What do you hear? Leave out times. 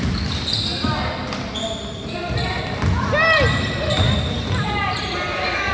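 Basketball game sounds on a gym court: voices calling out, sneakers squeaking and a ball bouncing.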